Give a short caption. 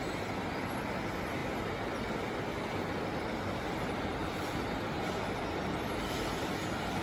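Welding-electrode production machinery running: chain conveyors and their electric drive motors give a steady, dense mechanical noise.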